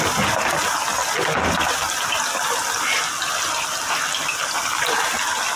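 Hot oil sizzling steadily as plantain slices deep-fry in the pan, with a brief knock about one and a half seconds in.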